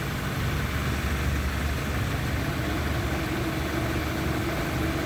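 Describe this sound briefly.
Diesel railcar train idling while standing at the platform, a steady low engine rumble.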